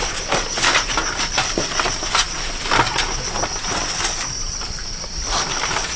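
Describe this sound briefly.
A steady, high insect trill with many irregular clicks and knocks throughout.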